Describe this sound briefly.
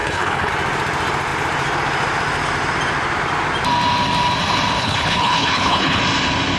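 Jet airliner engines running at an airport, heard across several abrupt cuts between clips.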